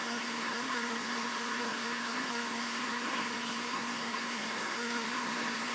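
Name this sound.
blender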